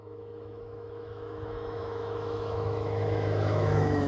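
Zenith STOL CH 701 light bush plane climbing out after a short takeoff, its engine and propeller at full power growing steadily louder as it approaches, then dropping in pitch as it passes overhead near the end.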